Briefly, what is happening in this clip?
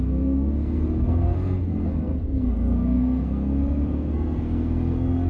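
1999–2004 Ford Mustang GT's 4.6-litre V8 accelerating through the gears.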